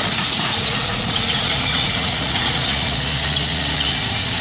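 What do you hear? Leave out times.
Crawler bulldozer's diesel engine running steadily close by, with a dump truck's engine behind it; the low engine note steps up and down a few times.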